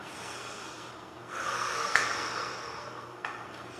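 A woman breathing audibly at rest: a soft breath, then a longer exhale about one and a half seconds in that fades away, with a small click partway through.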